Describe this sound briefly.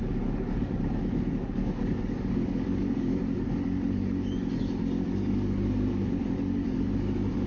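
A 1998 Honda Hornet 600's warmed-up inline-four engine idling steadily through unbaffled Devil slip-on shotgun exhaust pipes.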